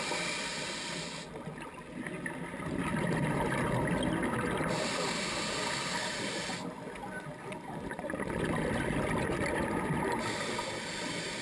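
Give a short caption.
Scuba breathing through a demand regulator.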